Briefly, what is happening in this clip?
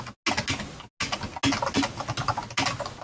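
Typing on a computer keyboard.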